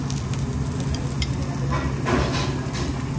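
Meat sizzling on a Korean barbecue table grill, over a steady low hum, with scattered light clicks.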